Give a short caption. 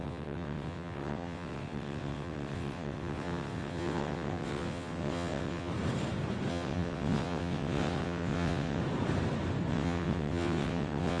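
Freight cars of a manifest train rolling past at speed, covered hoppers and tank cars, in a steady rumble with the wheels clicking over the rail joints.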